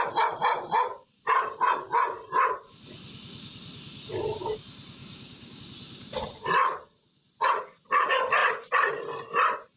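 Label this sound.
dog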